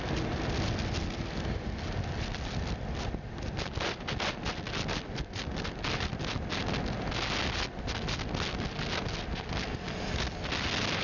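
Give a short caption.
Wind buffeting the microphone.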